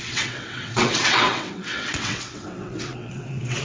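A few light knocks and scrapes, the loudest about a second in, over a steady low hum.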